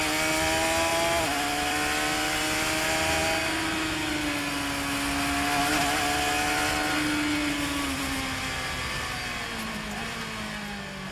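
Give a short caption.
Radical SR3 RSX race car's motorcycle-derived four-cylinder engine at high revs on track, its note rising and falling with braking, gear changes and acceleration.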